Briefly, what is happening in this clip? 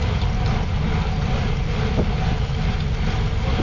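Steady wind rushing over the microphone of a camera riding on a moving bicycle, with road and tyre noise from riding on asphalt underneath.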